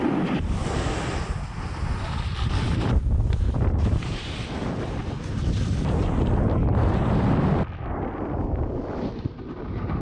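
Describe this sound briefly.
Wind rushing over the microphone, with a snowboard's base and edges scraping over snow and sliding onto rails and boxes and a few short knocks.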